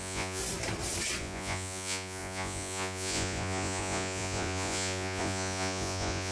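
1917 Snow Holly Works tandem double-acting natural-gas compressing engine running slowly, about 100 rpm. It makes a steady low rumble with sharp clacks every half second to second and a half.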